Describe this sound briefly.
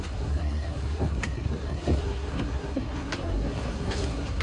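Sailboat under way in 17–18 knots of wind, heard from inside the cabin: a steady low rush of wind and sea against the hull, with scattered clicks and knocks from the boat working in the waves.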